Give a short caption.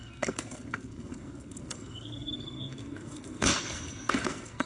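Rattan swords striking shields and armor in armored sparring: a string of sharp wooden knocks. A couple of light ones come early.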